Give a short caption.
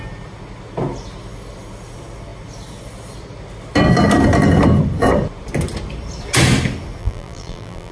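Metal cookware clanking and knocking: a non-stick wok and a stainless steel pot being handled after the oil is poured off, and the wok set back on the gas stove's pan support.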